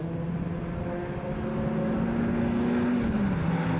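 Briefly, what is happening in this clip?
Peugeot 306 hatchback's engine revving up and down as it is driven hard through the corners of a circuit, with tyres squealing in the later part.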